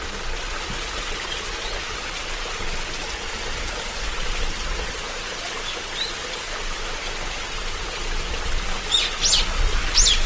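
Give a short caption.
Steady rush of flowing water with birds chirping now and then.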